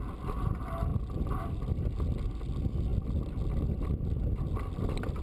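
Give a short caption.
Steady rumble of wind and tyre noise picked up by a GoPro HD camera riding on a full-suspension Trek Fuel EX9 mountain bike, with scattered knocks and rattles as the bike rolls over a bumpy grass-and-stone track.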